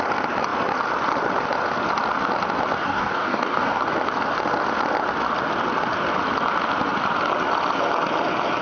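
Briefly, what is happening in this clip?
Gauge 1 live steam train running, heard from aboard one of its wagons: a loud, steady, rattling rush of the wagon wheels rolling on the rails, with the loco working under steam just ahead.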